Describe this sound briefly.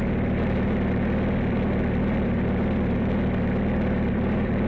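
Engine of the vehicle carrying the camera, close and loud.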